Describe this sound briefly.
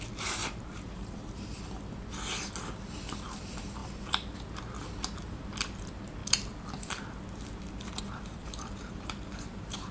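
A person biting and chewing pizza, with soft crunches and small mouth clicks coming irregularly throughout.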